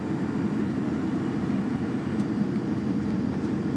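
Steady low rumble of an airliner's cabin after landing: engines and air flow running evenly, with a faint steady hum above it.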